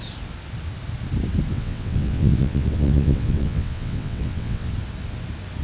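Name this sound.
background noise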